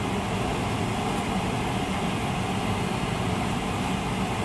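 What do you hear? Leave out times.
Steady cabin noise of a Boeing 737 airliner on descent: the jet engines and the air rushing past the fuselage make an even, loud roar.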